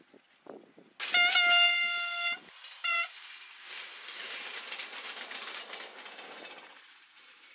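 Siemens Desiro diesel railcar sounding its horn: one long blast on a single steady note, then a short second blast. The rush of the railcar passing close follows and fades away.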